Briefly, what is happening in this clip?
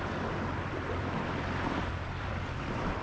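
Steady wind noise on the microphone over small waves washing in shallow sea water, with a low rumble.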